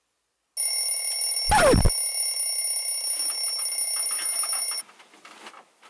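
An alarm clock bell rings steadily, starting about a second in and stopping abruptly at about five seconds. Near two seconds in, a brief louder sound falling in pitch cuts across the ringing.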